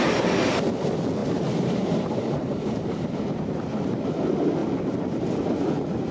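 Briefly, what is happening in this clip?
Train hauled by the Bulleid West Country class steam locomotive 34027 Taw Valley running along the line, its wheels clattering over the rail joints.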